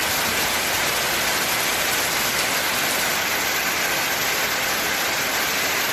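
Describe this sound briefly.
Gentle rain falling steadily: an even hiss with no separate drops standing out.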